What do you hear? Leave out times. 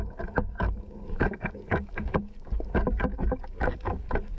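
Muffled underwater noise picked up by a camera in a waterproof housing: a steady low rumble with rapid, irregular clicking.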